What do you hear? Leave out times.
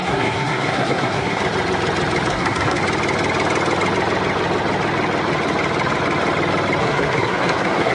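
Tractor engine sound running steadily, holding the same pitch and level throughout.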